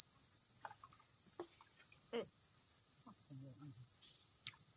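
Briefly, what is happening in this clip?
Steady, loud, high-pitched insect chorus from the mangrove forest, with a few faint taps underneath.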